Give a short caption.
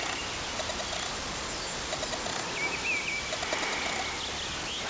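Wild birds singing over a steady outdoor hiss.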